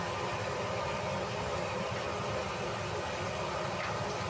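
Steady kitchen background noise: a continuous rushing roar with a low rumble underneath, and a light clink of a utensil about three and a half seconds in.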